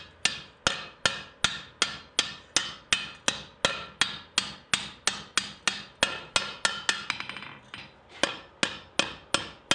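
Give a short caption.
Hand hammer striking the red-hot rim of a steel disc on the anvil, raising the edge of a forged skillet.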